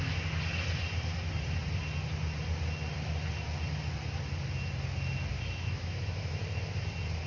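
Distant rice combine harvester, a Yanmar, running steadily as it harvests: a low, even engine drone.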